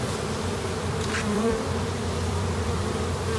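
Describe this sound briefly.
Honey bees buzzing around an open hive, a steady faint hum.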